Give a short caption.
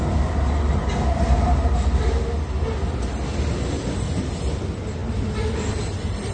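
Loaded grain hopper cars of a long freight train rolling past: a steady low rumble with wheel clatter on the rails.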